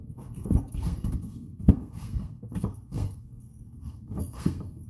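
A yellow Labrador playing with a large rubber ball on a carpeted floor: irregular soft thumps and knocks from the ball and the dog's paws, along with sounds from the dog itself.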